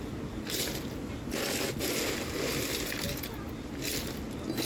Sound effects > Objects / House appliances
OBJMisc-Samsung Galaxy Smartphone, CU Metal Scooper, Scooping Ice Nicholas Judy TDC
A metal scooper scooping some ice.